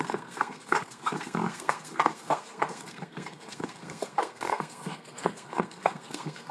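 A spoon clacking and scraping against a bowl as slime is stirred, in an uneven run of short knocks, two or three a second.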